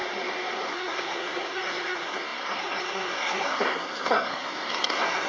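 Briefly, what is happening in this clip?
Laundry machines running with a steady whirring rush and a faint held hum.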